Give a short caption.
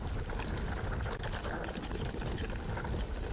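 Wind rushing over an action camera's microphone while riding an enduro mountain bike downhill, with tyre noise on the rocky trail and frequent small knocks and rattles from the bike.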